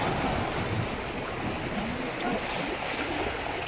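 Steady wash of waves, with wind noise on the microphone.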